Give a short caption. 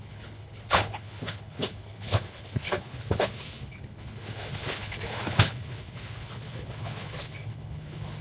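Irregular knocks and clunks of camping gear being packed into an SUV's cargo area, as flat boxes and bags are set down and pushed into place.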